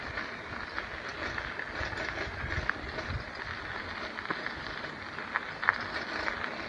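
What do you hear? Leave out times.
Wind rumbling on the microphone, with scattered light crunches and clicks from moving along a dirt path.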